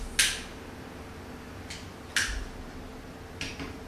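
Three short, sharp clicks or scrapes, about a second or two apart, from someone handling something away from the microphone, over faint room tone with a low steady hum.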